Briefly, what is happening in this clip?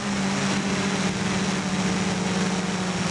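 Gaui 330X quadcopter's brushless motors and propellers buzzing, picked up by the camera on board.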